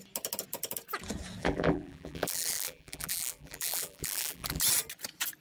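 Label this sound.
impact driver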